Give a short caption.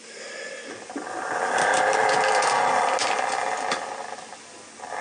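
Electric motor of a model railway diesel locomotive whirring as it runs along the track, the sound swelling and fading as it passes, with a few clicks of the wheels on the rails.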